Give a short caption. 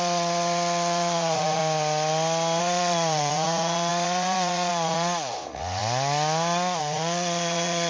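Farmertec Holzfforma G660 two-stroke chainsaw with a 36-inch bar running at full throttle in a cut through dry hardwood, its pitch sagging briefly a few times under load.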